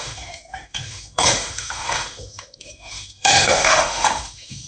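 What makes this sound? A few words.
spoon stirring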